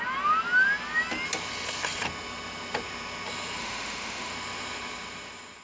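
A motorised machine winding up with a rising whine, then a few sharp clacks and a steady mechanical whir that fades out near the end.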